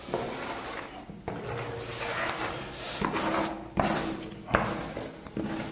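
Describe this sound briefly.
Plastic spatula pulled repeatedly through wet epoxy liquid-porcelain coating on a floor.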